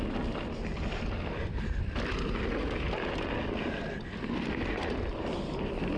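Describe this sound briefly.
Mountain bike ridden fast down a dirt jump line: a continuous rumble of knobbly tyres rolling on packed dirt.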